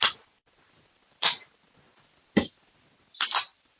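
Computer mouse clicking: single sharp clicks about a second apart, then a quick double click near the end.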